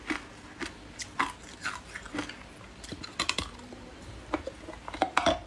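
A person biting and crunching hard ice close to the microphone: sharp, irregular cracks and crunches as chunks break between the teeth, coming thicker near the end.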